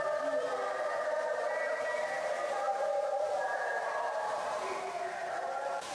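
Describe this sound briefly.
Road traffic rumbling with repeated short car and motorbike horn toots.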